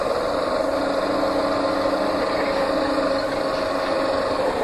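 A large engine running steadily at an even speed, with a constant drone.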